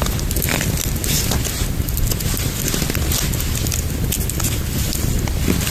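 Ahti Vaara puukko knife shaving a bark-covered wooden stick: faint, irregular crisp cuts and short scrapes as each curl of wood comes off.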